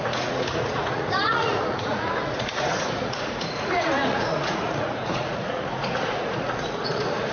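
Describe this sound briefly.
Table tennis balls clicking off bats and tables in a busy sports hall: scattered sharp clicks throughout, over a steady background of crowd chatter.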